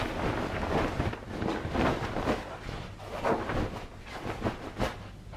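Duvet and bedding rustling in a run of irregular soft swishes as someone moves about in bed.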